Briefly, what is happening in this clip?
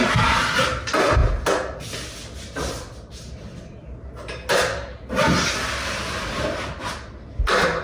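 Drywall taping knife scraping joint compound along a paper-taped inside corner, in repeated strokes, with scattered knocks and clicks of the knife and tools.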